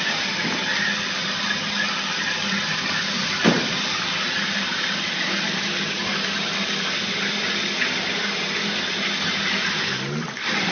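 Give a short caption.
A stream of water pouring into an empty plastic tote and splashing on its bottom as the reservoir fills.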